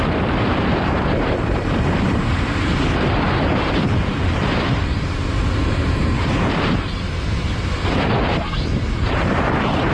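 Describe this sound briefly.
Wind buffeting the microphone of a motorcycle travelling at road speed.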